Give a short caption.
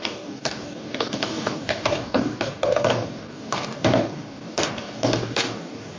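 Typing on a computer keyboard: a few scattered key clicks.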